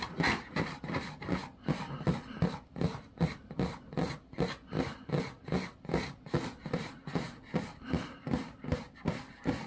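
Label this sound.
claws scratching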